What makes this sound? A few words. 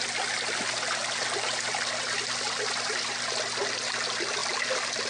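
waterfall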